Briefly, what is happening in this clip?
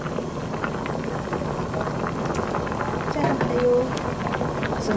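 Ginataang labong (bamboo shoots, crab and shrimp in coconut milk) boiling in an aluminium pot, with a steady, dense crackle of popping bubbles.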